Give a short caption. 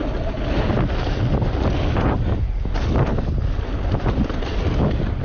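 Wind buffeting the microphone of a camera on a mountain bike riding a wet trail, over a steady rumble of tyres on the ground, with frequent knocks and rattles from the bike on rough terrain.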